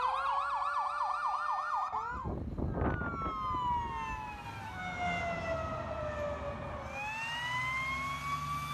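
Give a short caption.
Fire apparatus sirens.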